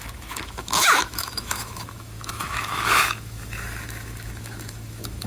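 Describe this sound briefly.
Zippered pencil case being handled and unzipped.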